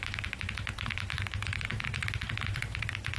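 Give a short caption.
Continuous fast typing on a Meletrix Zoom98 custom mechanical keyboard with TTC Block switches and GMK keycaps: a dense, unbroken run of key clicks.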